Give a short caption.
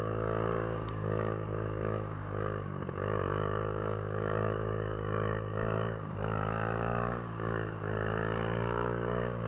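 Motorcycle engine running while riding.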